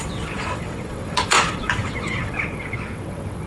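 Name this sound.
air rifle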